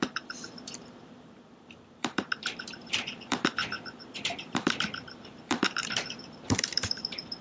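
A run of sharp clicks from a computer mouse and keyboard, about a dozen, many in quick pairs, several followed by a faint high ringing that fades.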